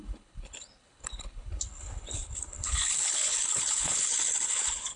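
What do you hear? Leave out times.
Steel tape measure being worked along a peeled log.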